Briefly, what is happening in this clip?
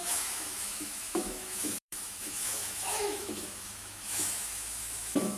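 Baby cabbage sprouts sizzling in an aluminium wok while being stir-fried with a wooden spatula, with a steady frying hiss and short scrapes of the spatula on the pan.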